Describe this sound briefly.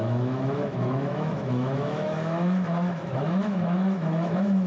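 Nissan Silvia S15 drift car doing a burnout: the engine is held at high revs, its pitch bouncing up and down a few times.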